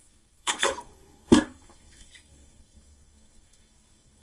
toilet won't flush / no water in tank
bathroom, flush, toilet, water, washroom, restroom, flushing